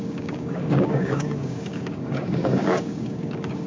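Steady low drone of a vehicle cabin while driving on a snowy road, with two brief louder sounds about a second in and near three seconds.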